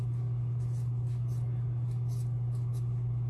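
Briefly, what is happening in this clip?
Scissors snipping through thick braided hair in a series of short, crisp cuts at uneven intervals, over a steady low hum.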